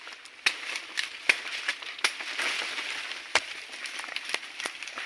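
Twigs snapping and dry leaves and brush crackling underfoot as someone pushes through dense forest undergrowth, with several sharp cracks spread irregularly through.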